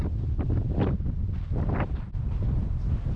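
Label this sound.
wind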